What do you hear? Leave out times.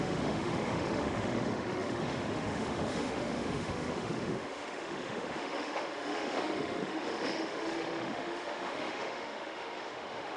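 Keihan 600-series train pulling out of a station.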